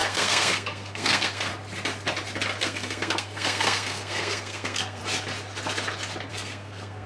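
A paper flour bag rustling and crinkling as a hand scoops flour out of it with a measuring cup, in irregular bursts that thin out toward the end.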